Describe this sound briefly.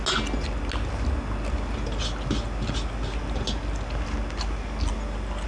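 Eating with the hands from steel plates: scattered small clicks and mouth sounds as fingers mix rice and curry and food is chewed.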